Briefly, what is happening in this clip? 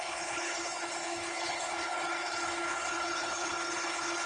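Battery-powered trim router running steadily with a high whine while its V-bit engraves lines into a film-faced plywood board, fed slowly by a CNC gantry.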